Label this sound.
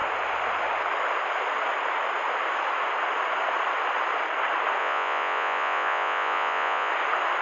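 river rapids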